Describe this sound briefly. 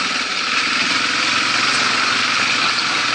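Yamaha TW200's single-cylinder four-stroke engine running steadily as the motorcycle rides along.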